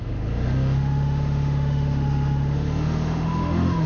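ATV engine revving up from idle over the first second, then running steadily at higher revs, with a faint whine rising slightly in pitch above it.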